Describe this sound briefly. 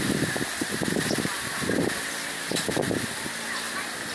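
People talking in short stretches.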